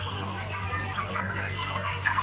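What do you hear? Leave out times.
A large flock of 30-day-old broiler chickens calling all at once, a dense continuous chatter of many overlapping short calls, over a steady low hum.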